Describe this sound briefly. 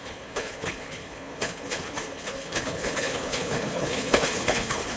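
Series 442 electric train running along the track, its wheels clicking and knocking irregularly over the rails under a steady rumble that grows gradually louder.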